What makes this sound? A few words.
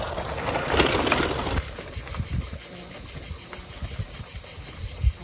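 insects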